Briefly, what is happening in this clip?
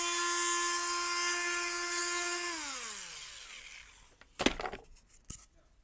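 Proxxon rotary tool with a sanding drum spinning up to a steady high whine.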